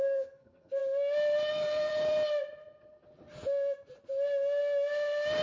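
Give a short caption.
Sawyer-Massey steam traction engine running toward the listener.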